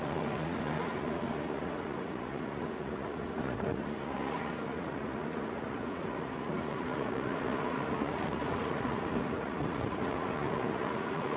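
Steady engine and road noise heard from inside a car's cabin as it drives along a city street.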